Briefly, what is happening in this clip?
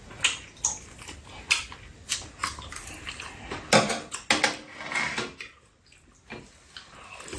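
Close-up eating sounds of two people: wet chewing and lip-smacking on stir-fried rice cakes and fish cake, with small clicks of chopsticks and a spoon against bowls.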